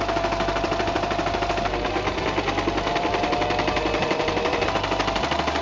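Singer Simple electric sewing machine running steadily, its needle stitching through sailcloth in a rapid, even rhythm over a steady motor whine.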